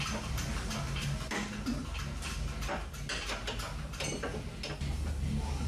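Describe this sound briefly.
Metal hand tools clinking and clanking irregularly against the steel front suspension of a Fox Body Mustang on an alignment lift, over a steady low hum.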